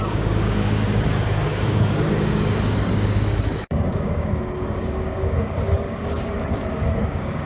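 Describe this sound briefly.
Edinburgh tram (CAF Urbos 3) pulling into a stop.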